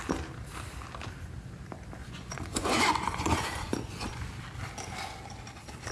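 A few light taps and clicks of handling, then the zipper of a rubbery silicone pouch being pulled open in a dense, crackly run about two and a half seconds in.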